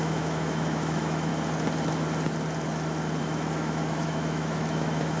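Land Rover cruising at steady road speed, heard from inside the cab: a constant engine and road drone with a strong low hum and an even rush of tyre and wind noise, holding the same pitch throughout.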